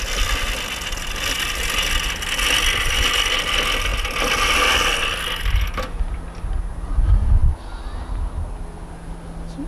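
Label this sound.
model airplane motor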